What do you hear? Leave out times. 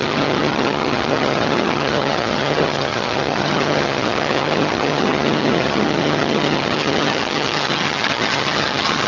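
Wind rushing over the microphone and road noise from a moving car, with a few short knocks.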